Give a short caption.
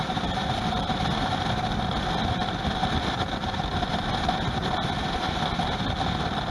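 Yamaha 115 hp VMAX outboard motor running at speed, its steady engine tone laid over rushing wind and water, with a few thumps as the hull hits the chop.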